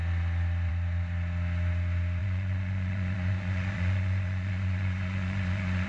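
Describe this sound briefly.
Boat motor running under way, with water and wind rushing past.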